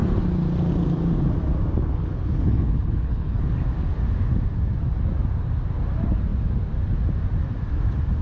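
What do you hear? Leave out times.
Wind buffeting the microphone of a car-mounted camera while driving, over a steady rumble of the car and its tyres on the road.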